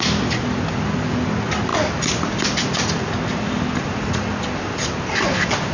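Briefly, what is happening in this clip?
Tennis rally on a hard court: sharp pops of the ball being struck by rackets and bouncing, in three short runs.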